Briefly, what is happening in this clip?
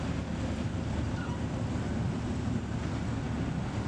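Heavy demolition excavators running under load while hydraulic concrete shears crush and break concrete, with broken concrete and rubble clattering down: a continuous, loud mechanical din.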